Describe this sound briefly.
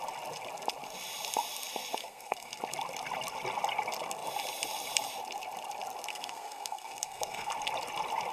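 Underwater reef ambience: a steady rushing hiss with fine crackling, broken by several short louder bursts of hiss.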